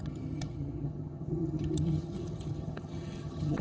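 Wood fire burning in a homemade cement rocket stove, with a few faint sparse crackles. A faint low hum comes and goes during the first half.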